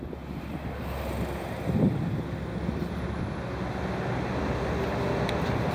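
Steady low hum of a river cruise ship's engines, with a rushing noise like wind on the microphone slowly growing louder.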